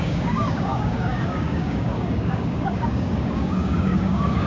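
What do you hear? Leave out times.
Vekoma SLC suspended looping roller coaster train running through its track elements: a steady low rumble, with riders' yells rising and falling over it.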